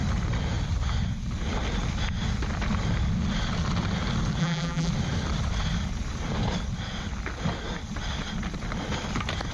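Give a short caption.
Wind buffeting the microphone of a camera riding along on a mountain bike descending a dirt trail, with tyre noise and a steady run of knocks and rattles from the bike over rough ground.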